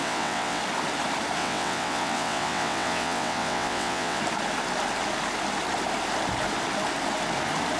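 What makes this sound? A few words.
river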